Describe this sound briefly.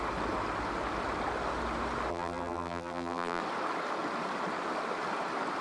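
Shallow river running steadily over rocks, an even rushing of water.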